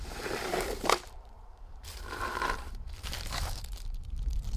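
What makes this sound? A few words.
plastic bag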